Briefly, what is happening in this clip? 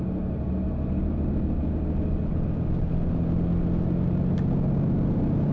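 Mercedes-Benz Citaro city bus diesel engine running steadily.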